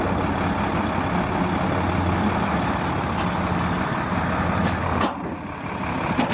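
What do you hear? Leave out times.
International MaxxForce 10 six-cylinder diesel engine of a dump truck running steadily.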